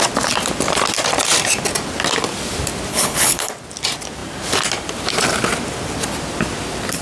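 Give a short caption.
A Garbage Pail Kids wax-paper pack wrapper is torn open and crinkled by hand.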